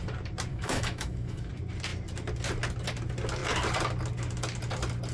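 Scattered small clicks and rattles of a Canon Pixma MX870's plastic housing and internal wiring being handled during disassembly, with one sharp, louder click about half a second in. A low steady hum runs underneath.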